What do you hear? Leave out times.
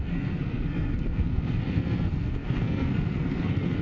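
Steam-hauled passenger train running at speed, heard from an open carriage window: a steady rush of wind and wheels on the rails.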